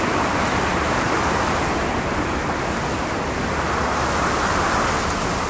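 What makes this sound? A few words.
wind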